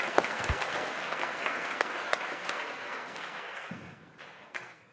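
Audience applauding, steady at first and then dying away over the last two seconds.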